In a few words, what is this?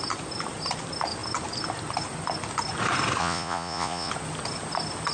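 horse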